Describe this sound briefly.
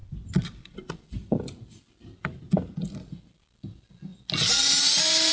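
Denali cordless powered screwdriver whirring as it backs hand-tightened screws out of a carbon-fibre drone top plate.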